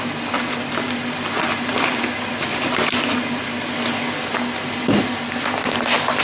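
Scattered light clicks and taps of a cardboard powdered-sugar carton being handled and tapped over a ceramic bowl as the sugar is shaken out, with one duller thump about halfway through and a run of small ticks near the end, over a faint steady hum.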